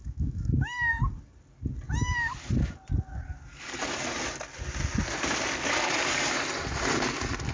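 Tabby kitten meowing twice, two short high-pitched cries that rise and then fall, a little over a second apart. In the second half comes a rushing noise lasting about four seconds, with low thumps throughout.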